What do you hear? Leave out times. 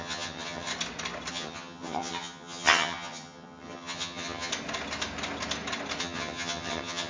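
Cowboy CB4500 heavy-duty walking-foot leather sewing machine, driven by a DC servo motor through a gear reducer, stitching two layers of lightweight upholstery leather. Its needle and feed make a rapid, even clicking over a steady motor hum.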